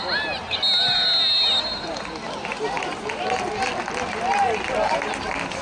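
Referee's whistle: a short pip, then one long blast of about a second, over the shouts and calls of children on the pitch.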